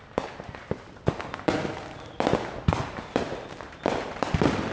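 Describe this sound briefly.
Fireworks display.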